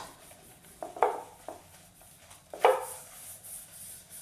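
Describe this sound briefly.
Kitchen dishes and pans being handled.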